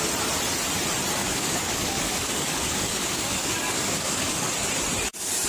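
Steady rushing of a tall waterfall pouring into its plunge pool, an even noise of falling water. It drops out for an instant near the end.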